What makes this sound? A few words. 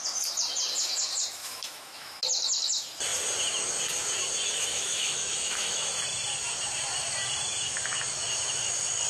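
nature ambience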